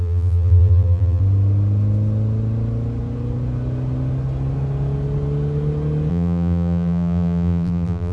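A 1993 Peugeot 205 1.9 CTI's 1.9-litre four-cylinder engine heard from inside the cabin on the move. Its pitch climbs slowly as the car pulls up through the revs, then drops slightly about eight seconds in and holds steady.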